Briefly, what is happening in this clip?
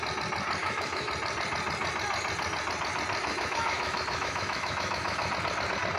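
Engine of a trailer-mounted borewell drilling rig running steadily.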